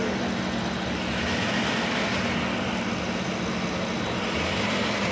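Rolls-Royce convertible's engine idling with a steady low hum; a broader hiss swells briefly about one and a half seconds in.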